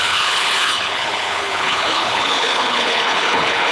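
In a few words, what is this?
power saw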